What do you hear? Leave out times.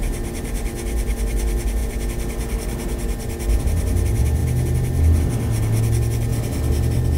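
Coloured pencil scratching on paper while shading.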